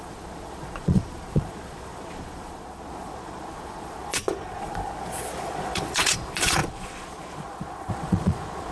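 A single sharp crack of a .22 BSA Super 10 pre-charged air rifle firing, a little under halfway through. About a second and a half later comes a quick run of several sharp clicks, with a few soft knocks before and after.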